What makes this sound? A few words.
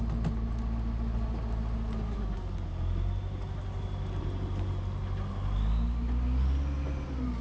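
skidder engine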